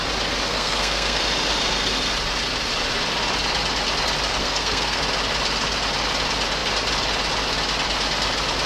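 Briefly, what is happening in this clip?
Truck-mounted crane in use, with the truck's engine and hydraulics running steadily.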